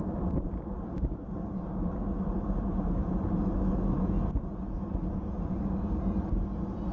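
Wind rushing over an action-camera microphone on a fixed-gear bicycle racing at about 25 mph, a steady low rumble with road noise from the tyres and a few faint ticks.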